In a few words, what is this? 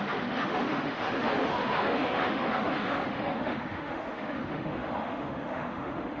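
aircraft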